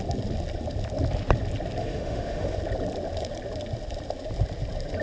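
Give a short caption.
Underwater ambience recorded through a camera's housing: a steady, muffled low rushing.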